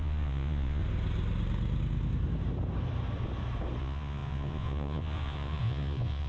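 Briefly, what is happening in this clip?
A car engine running close by: a steady low rumble.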